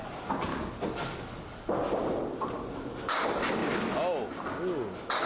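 A candlepin bowling ball hits the wooden lane with a thud about two seconds in, rolls, then crashes into the thin candlepins and sets them clattering, with voices in the bowling hall.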